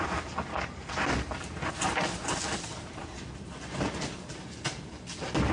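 Boxing sparring on packed dirt: irregular scuffs of shuffling feet mixed with dull thuds of gloved punches and body contact. The loudest thud comes about a second in, and another just before the end.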